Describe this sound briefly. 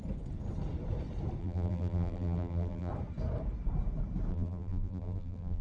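1924 vintage electric rack-railway train running past close by, a loud rumbling clatter of wheels and rack gear with many sharp clicks.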